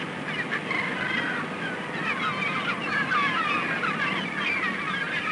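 A flock of birds calling, a dense chatter of many short, overlapping cries that rise and fall in pitch without a break.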